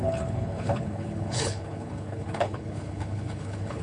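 Steel ladle stirring chunks of potato and aubergine in an aluminium pot, with a few metal-on-metal scrapes and knocks, the sharpest about one and a half seconds in.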